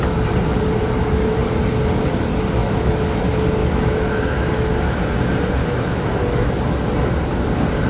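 MTR K-Train (Tung Chung line electric multiple unit) running between stations, heard from inside the carriage: a steady rumble of the train under way, with a steady whine that fades out about halfway through.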